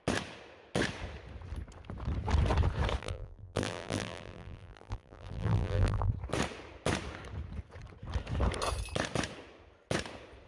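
Rifle fired repeatedly: about fifteen sharp shots at irregular spacing, some in quick pairs, each ringing out briefly.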